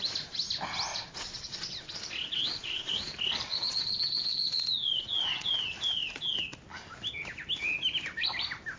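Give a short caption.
Birds chirping and singing: series of quick whistled chirps and trills.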